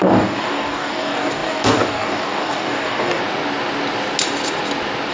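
A short, heavy steel round bar knocked down on a hard work surface twice, each knock with a brief metallic ring, followed by a lighter knock and a sharp click, over a steady background hiss.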